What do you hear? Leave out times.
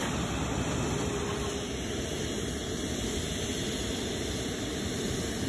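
Airbus A380 taxiing, its four Rolls-Royce Trent 900 turbofans running at taxi power as a steady loud rumble.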